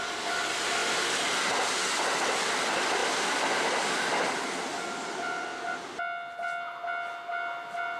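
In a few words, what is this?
level crossing bell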